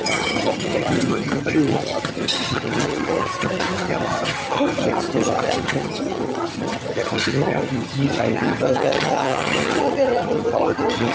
Bahnhofstraße, Eichwalde, Deutschland - Marios Eiscafé
Marios Eiscafé / Straßencafé H4n/ Protools